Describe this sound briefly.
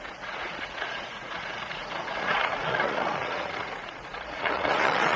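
Skis sliding and scraping over hard-packed groomed snow as a skier runs downhill.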